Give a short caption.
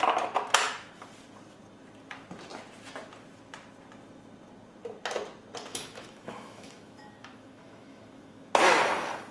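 Scattered clicks and knocks of a plastic immersion blender being handled and its blending shaft fitted to the motor body, with light clinks near the glass bowl.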